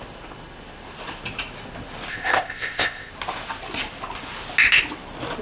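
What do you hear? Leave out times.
A hand-held training clicker clicking during clicker training of a horse.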